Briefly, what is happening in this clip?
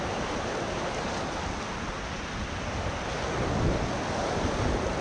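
Fast whitewater rapids rushing and splashing around an inflatable raft, with wind buffeting the microphone.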